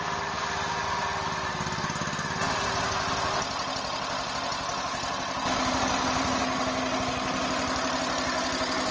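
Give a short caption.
Belos 272 garden tractor's MAG 1045 engine running.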